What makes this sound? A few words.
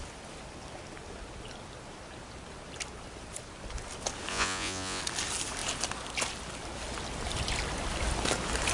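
stream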